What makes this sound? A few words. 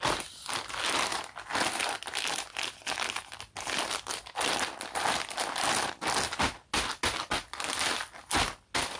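plastic bag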